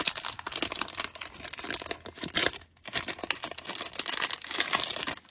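Clear plastic bag wrapped around a stack of trading cards crinkling and rustling as hands handle and open it, in an irregular stream of crackles with a brief pause midway.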